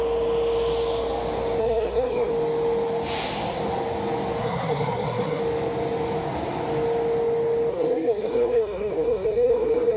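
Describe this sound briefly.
Thermo King TK270M diesel engine running steadily at idle on a test stand, with a steady whine over the engine note.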